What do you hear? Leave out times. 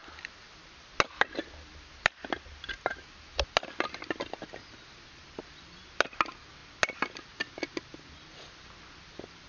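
A hatchet splitting firewood on a chopping block.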